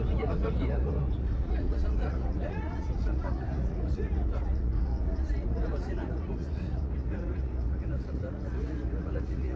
Binaural recording of a tram ride from Bouffay to Chantiers Navals station.
recorded with Soundman OKM + Sony D100
sound posted by Katarzyna Trzeciak
22 August 2019, 13:41